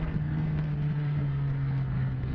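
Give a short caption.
Motorcycle engine under way, its pitch climbing through the gears with shifts between.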